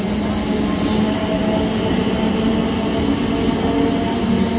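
Indian Railways passenger train coaches running alongside the platform: a continuous, even rail noise with a few thin steady tones riding over it.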